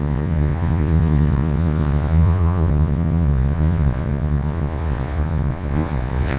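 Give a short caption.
Low, steady rumble of passing road traffic.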